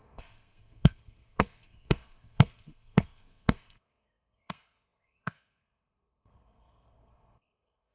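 A shovel blade chopping into packed forest soil: six sharp strikes about half a second apart, then two more, spaced further apart.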